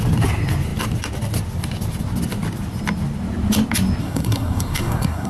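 Screwdriver turning the terminal screws of a plastic wall switch to clamp the wires, giving a few faint, scattered clicks and scrapes.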